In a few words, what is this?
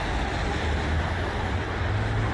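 ambient noise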